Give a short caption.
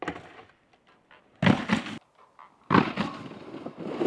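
Snowboard sliding and scraping on snow and a metal stair handrail, in five separate bursts with silent gaps between.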